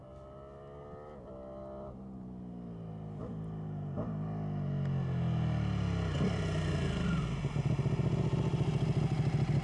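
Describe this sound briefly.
Ducati 959 Panigale's Superquadro V-twin approaching and slowing, its engine note dropping in steps as it comes off the throttle and changes down.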